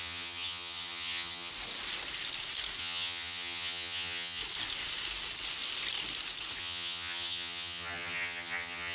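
Egg-and-flour-coated artichoke pieces frying in a pan of hot oil: a steady sizzle thick with fine crackling.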